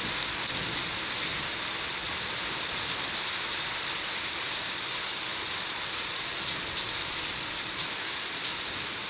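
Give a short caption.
Heavy rain pouring steadily onto roofs and the balcony in a thunderstorm.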